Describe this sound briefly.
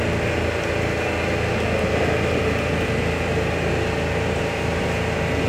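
New York City subway Q train braking to a stop at a station platform.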